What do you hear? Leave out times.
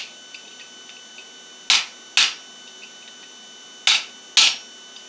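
Hand hammer striking the top die of a guillotine tool on the anvil, driving a butcher die into a hot steel bar to set a shoulder.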